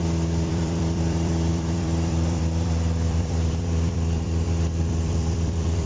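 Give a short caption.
Light airplane's engine and propeller droning steadily in level flight, heard from inside the cabin.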